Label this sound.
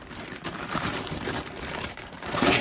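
plastic bag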